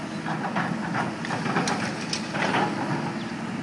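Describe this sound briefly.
Heavy diesel machinery, engine-driven dewatering pumps and excavators, running steadily.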